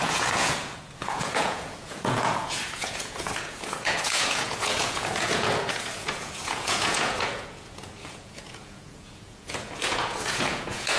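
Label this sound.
paper packaging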